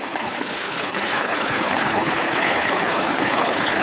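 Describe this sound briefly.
A heavy road vehicle running in the street.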